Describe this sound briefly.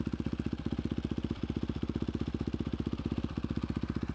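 2017 Honda CRF450R's single-cylinder four-stroke engine idling steadily through a dual Yoshimura exhaust, with quick throttle blips.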